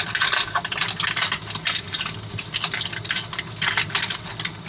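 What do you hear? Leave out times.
Foil baseball card pack wrappers being torn open and crinkled by hand, a rapid patter of crackles and rustles.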